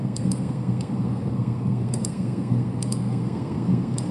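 Computer mouse clicks: about five short, sharp clicks roughly a second apart, most heard as a quick double tick, over a low steady hum.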